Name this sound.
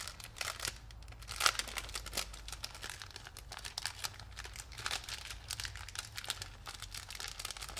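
packaging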